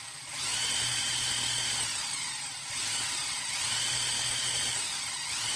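An RC car's Traxxas brushed electric motor and drivetrain running on a 2S 7.4 V LiPo with the wheels spinning free: a whine rises as the throttle opens, holds steady for about a second, then falls away as it lets off. This repeats about every two and a half seconds, a little over two bursts in all. The owner reckons it has a little more power than on the NiMH pack.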